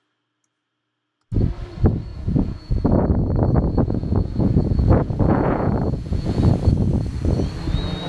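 Wind buffeting an outdoor microphone in gusts, a loud rumble that starts suddenly about a second in, after near silence. A faint steady high whine from the multirotor's motors runs above it.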